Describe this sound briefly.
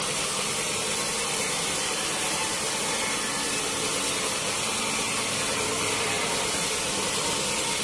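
Band sawmill running and slicing lengthwise through a fresh-cut teak log: a loud, steady whirr of the blade and its drive.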